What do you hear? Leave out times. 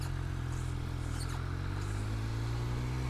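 Triumph Speed Triple 1200 RS inline three-cylinder engine heard from the saddle, pulling at low speed.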